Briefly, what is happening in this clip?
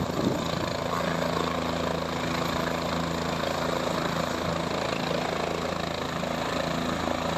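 Helicopter running on the helipad with its rotor turning: a steady engine whine and rotor drone over a broad rushing noise.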